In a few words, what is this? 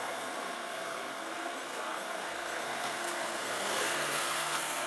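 background noise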